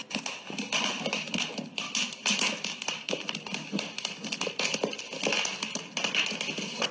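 Open fire crackling and popping around a metal grate during an outdoor pottery firing: a dense, irregular run of snaps that stops shortly before the end.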